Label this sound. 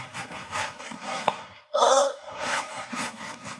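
cloth wiping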